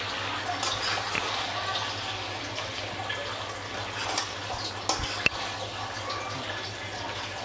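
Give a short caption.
Chilli chicken in a cornflour-thickened sauce sizzling in a kadai as it is stirred with a spatula, with scattered clicks and scrapes of the spatula against the pan.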